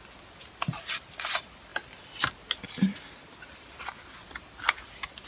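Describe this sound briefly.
Plastic CD jewel case and its paper booklet being handled: a string of faint clicks and short paper rustles as the booklet is slid out of the case and leafed through.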